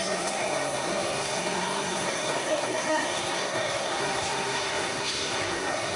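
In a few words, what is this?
railway crane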